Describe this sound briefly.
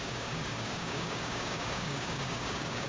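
Steady rushing noise with a low, wavering hum underneath.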